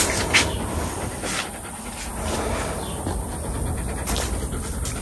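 Eleven-month-old Kangal dogs panting close by. A few short noisy scuffs come through, the loudest in the first second.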